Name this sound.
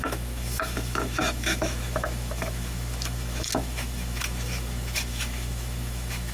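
bolt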